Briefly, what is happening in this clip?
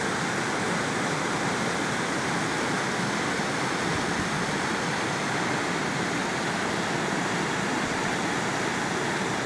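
Waterfall running after rain: water falling over a rock ledge more than 30 ft high and splashing onto rocks and into a pool below, a steady, loud rush of water.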